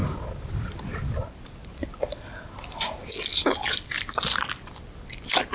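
Close-miked biting and chewing of soft Korean fish cake (eomuk) off a skewer: low chewing at first, then from about halfway a dense run of sharp mouth clicks, loudest just before the end.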